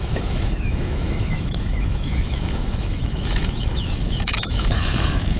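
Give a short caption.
Branch bonfire burning.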